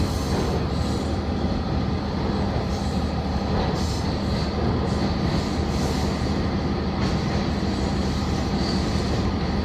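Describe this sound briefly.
KiHa 40-series diesel railcar running along the line, heard inside the passenger cabin: a steady low engine drone with wheel and rail noise.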